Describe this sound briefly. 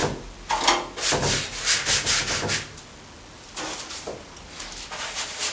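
Paintbrush scrubbing paint onto a canvas in bursts of rapid back-and-forth strokes.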